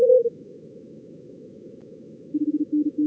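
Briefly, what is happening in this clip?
Fast Morse code (CW) from SkookumLogger's contest practice mode.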